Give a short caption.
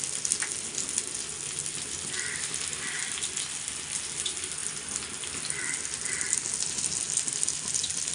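Small masala-coated fish shallow-frying in a little oil in a flat pan over a low flame, a steady sizzle, with a few short clicks along the way.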